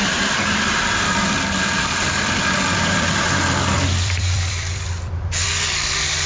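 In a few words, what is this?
electric chainsaw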